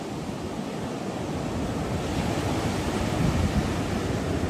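Ocean surf breaking and washing up the beach, with wind rumbling on the microphone. The surf swells a little louder about two seconds in.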